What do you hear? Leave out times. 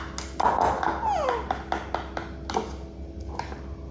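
Metal spoon clinking against a ceramic bowl while egg and flour are stirred: a run of light, irregular taps.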